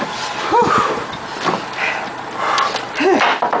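Short wordless grunts and breathy vocal sounds from men, with a quick run of sharp knocks about three and a half seconds in.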